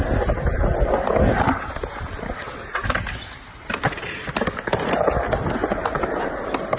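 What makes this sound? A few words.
skateboard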